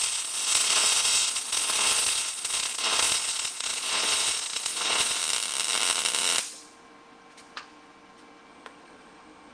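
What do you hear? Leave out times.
MIG welding arc crackling steadily as a longer weld is run joining steel square tubing to steel plate after the corners have been tacked.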